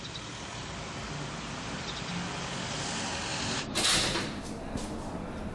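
Steady traffic-like street noise that slowly grows louder, then a sharp clunk from a building's glass entrance door about three and a half seconds in, followed by a few fainter clicks over the street noise.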